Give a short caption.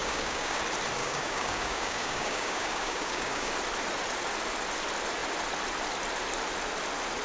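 Steady rush of creek water flowing over and between the rhyolite rocks of a shut-in, an even hiss-like noise with a low rumble underneath.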